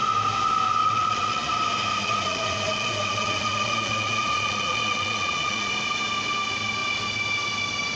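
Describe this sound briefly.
Seoul Line 2 subway train coming into the station, growing louder. Its electric motor whine falls slowly in pitch as it brakes.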